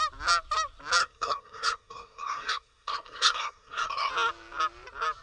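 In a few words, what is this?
boar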